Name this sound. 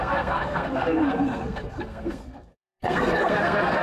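laughter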